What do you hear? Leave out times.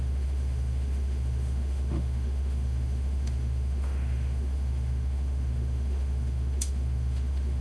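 A steady low hum with a slow, even throb, under a few sharp clicks and taps as the parts of a pistol crossbow are handled and fitted.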